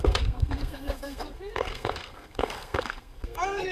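People talking, with a few sharp cracks, the loudest about a quarter of a second in, over a low rumble.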